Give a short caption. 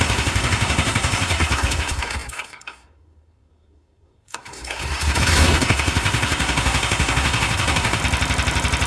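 A DuroMax 18 hp single-cylinder engine swapped into a Club Car DS golf cart, cranked by the cart's original starter generator.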